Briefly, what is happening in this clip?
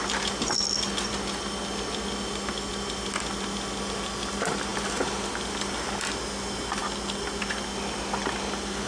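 Pet rats moving about in a wire cage.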